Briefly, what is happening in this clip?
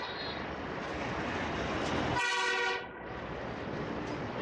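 A horn honking: a few quick toots run into a longer blast.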